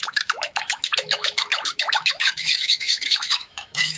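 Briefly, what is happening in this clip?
A metal spoon beats raw eggs in a ceramic bowl, clinking and scraping against the bowl in rapid, even strokes.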